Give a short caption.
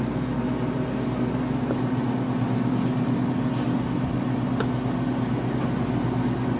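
A steady machine hum from a running motor or appliance, at an even level throughout. A few light clicks and taps come from a wire soap cutter being handled.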